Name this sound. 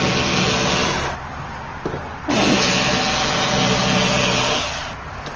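cordless screwdriver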